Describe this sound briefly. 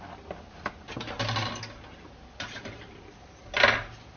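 Handling of a plastic model kit.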